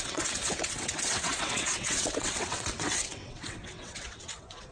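Plastic packaging crinkling and crackling as a tight wrapping is worked open by hand, a dense run of small crackles for about three seconds that then dies down to faint rustles.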